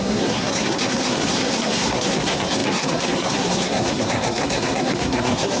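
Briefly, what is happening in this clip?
A small sewing machine thumb screw rubbed back and forth on a Scotch-Brite pad with polishing compound, a rapid scratchy scrubbing.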